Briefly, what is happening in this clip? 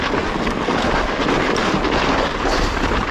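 Mountain bike rolling down a snowy trail: the tyres run steadily over snow while the bike rattles, with many small knocks throughout.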